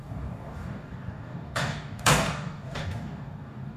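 Steel folding brackets of a wall-mounted fold-down table clacking as they are worked: two sharp metallic knocks close together near the middle, the second the loudest, then a lighter knock about a second later.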